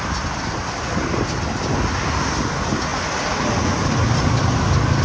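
Road traffic on a busy avenue: a steady wash of passing cars, with a vehicle engine's low hum growing louder in the second half.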